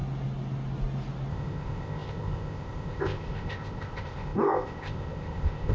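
A basset hound gives one short, loud bark about four seconds in, with a fainter short call a second before it, over a steady low hum.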